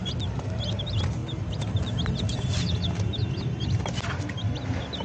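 Several chicks peeping: short high cheeps in quick runs, over a steady low rumble.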